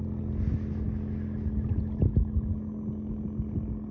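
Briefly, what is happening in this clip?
Motorboat engine on the river running with a steady, even drone.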